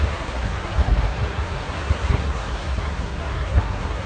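Fast-flowing river water rushing steadily through a rock-lined tailwater channel below a dam, with wind rumbling on the microphone.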